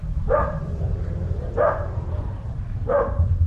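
A dog barking: four single barks spaced about a second apart.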